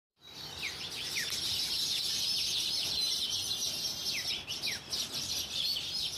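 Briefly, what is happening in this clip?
Many birds chirping at once: a dense, continuous high twittering.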